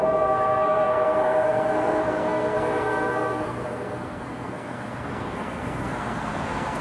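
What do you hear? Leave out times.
Freight train's diesel locomotive sounding its multi-tone air horn.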